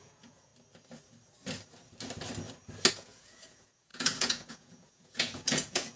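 Plastic clicks and taps from handling a laser-printer toner cartridge, with a screwdriver at its developing-gear end: a string of short, sharp clicks spread unevenly through.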